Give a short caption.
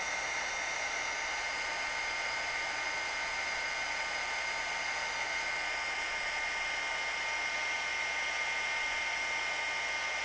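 Handheld craft heat tool blowing steadily, a fan hiss with a high whine, as it dries wet paint and ink on a paper tag.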